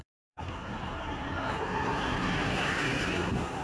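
Road traffic: a vehicle passing close by, its tyre and engine noise swelling to a peak about three seconds in and then fading. It comes in after a brief gap of total silence near the start.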